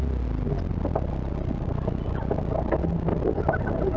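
Off-road 4x4's engine running at low speed while the vehicle rolls over a rough dirt trail, with scattered short knocks and rattles from the body and suspension.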